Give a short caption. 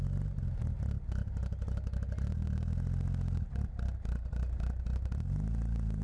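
Car engines and exhausts revving and pulling away one after another, with several rises and falls in revs.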